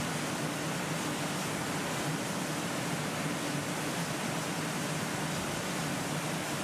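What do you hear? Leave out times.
Steady rain hiss throughout.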